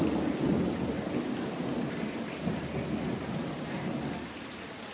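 Thunder rumbling and slowly fading over steady rain.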